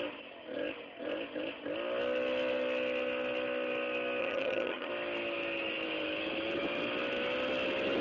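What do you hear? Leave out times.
Jawa Babetta 207 moped's 50 cc two-stroke single-cylinder engine under way.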